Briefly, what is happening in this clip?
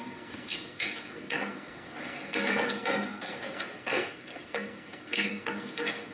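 Copper refrigeration pipe fittings being handled and pushed together by hand: scattered light metallic clinks and taps with handling noise between them.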